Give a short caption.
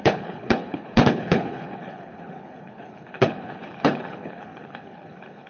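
Aerial firework shells bursting.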